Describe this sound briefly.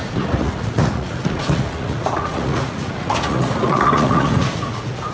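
Bowling alley noise.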